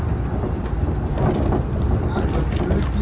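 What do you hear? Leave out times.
Suspended monorail car running along its track, heard from inside the car as a steady low rumble, with people's voices talking over it.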